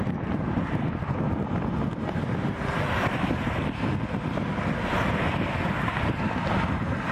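Wind buffeting the microphone: a steady, fluttering low rumble with a fainter hiss above.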